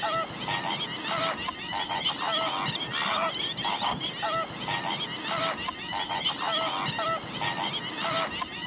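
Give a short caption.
A flock of greater flamingos honking in flight.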